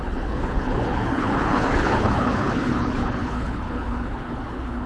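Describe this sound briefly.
A car driving past.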